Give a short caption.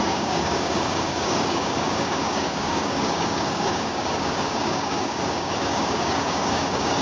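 Scania L94UB Wright Solar single-deck bus under way, heard from inside the passenger saloon: a steady, loud mix of its rear-mounted nine-litre five-cylinder diesel, road noise and body rattle.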